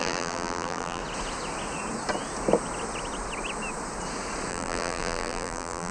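Steady rush of river water, with a single short knock about two and a half seconds in and a few faint high chirps around it.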